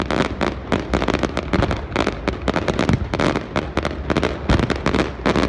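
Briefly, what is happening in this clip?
Fireworks display: aerial shells bursting in a continuous run of bangs.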